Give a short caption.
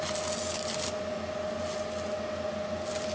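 Plastic wrapping crinkling in several short bursts as wrapped parts are handled, over a steady high-pitched hum from shop equipment.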